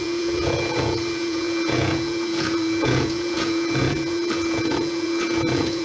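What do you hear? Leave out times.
Electric hand mixer running steadily with a constant whine, its twin beaters whisking eggs and caster sugar in a bowl.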